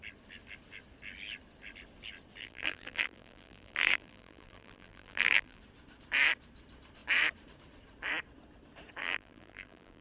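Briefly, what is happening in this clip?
Waterfowl calling.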